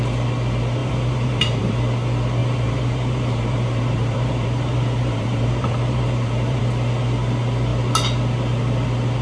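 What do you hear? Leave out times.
Steady low hum of a kitchen appliance, with scattered light clinks and taps of a utensil against dishes and a baking tray.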